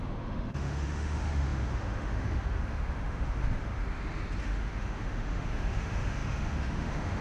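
Steady road traffic noise: a low rumble under a constant hiss, growing stronger about half a second in.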